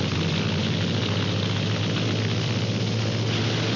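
Propeller-driven piston-engine aircraft running at a steady drone: a low, even hum with a noisy wash over it.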